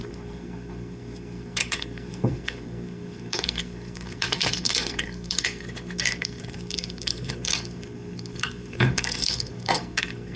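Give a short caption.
Snap-off utility knife blade cutting and shaving a dry, crumbly recycled soap bar, giving irregular crisp crunches and scraping crackles as pieces break away. A faint steady hum runs underneath.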